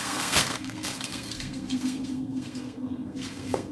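Thin plastic film crinkling as it is peeled off a stack of baklava phyllo sheets, with one sharp crackle about half a second in, then softer rustling as hands smooth the dough sheets flat.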